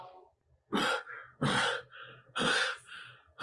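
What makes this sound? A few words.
breathing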